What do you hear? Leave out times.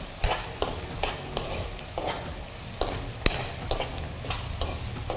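Steel ladle stirring and scraping chopped onions and chillies frying in oil in a kadai.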